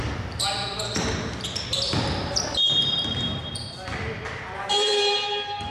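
A basketball bouncing on a hardwood court: a few irregular thuds ringing in a large hall, mixed with players' voices and short high squeaks.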